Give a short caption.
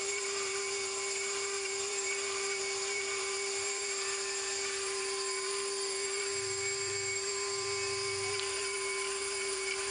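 Stone-engraving CNC router cutting into a stone slab: the water-cooled spindle runs with a steady whine while the bit grinds the stone.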